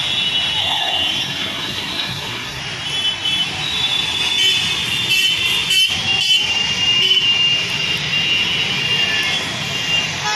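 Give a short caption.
Congested road traffic of motorbikes, scooters and cars: a steady rumble of engines with horns honking almost continuously, many overlapping.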